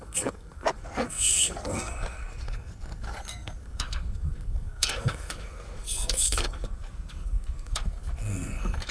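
Handling a folding camping gas stove: irregular metal clicks and clatter as it is lifted out of its soft case and its metal pot-support arms are unfolded on a metal camp table, with a few brief rustles of the case.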